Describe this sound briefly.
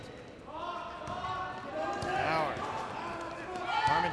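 A basketball bouncing as it is dribbled on a gym floor, amid the voices of players and spectators in a large hall.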